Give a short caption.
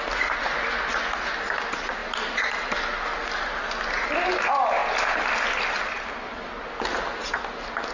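Sharp, irregular clicks of a table tennis ball striking bats and the table.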